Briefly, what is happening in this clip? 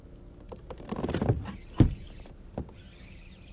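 Knocks and clicks of fishing rod and gear being handled on a plastic fishing kayak.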